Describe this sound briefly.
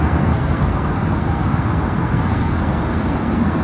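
Steady road traffic noise from a busy highway.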